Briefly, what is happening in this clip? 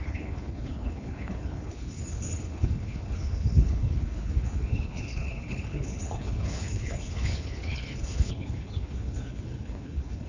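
Outdoor ambience: scattered short bird chirps and calls over a steady low rumble on the microphone.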